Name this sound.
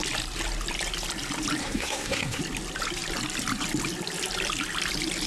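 sink tap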